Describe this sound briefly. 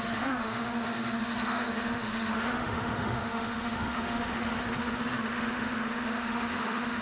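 Bugs 2 quadcopter's motors and propellers whining steadily, heard from the camera mounted on the drone, the pitch wavering slightly with throttle changes.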